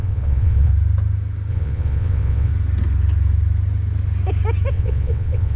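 Low, steady rumble of a Jeep Wrangler JK's engine and drivetrain as it drives slowly across a grassy trail. A quick run of short high chirps comes near the end.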